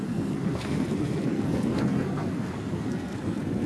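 Wind buffeting the microphone in a steady low rumble, with faint splashing of choppy water.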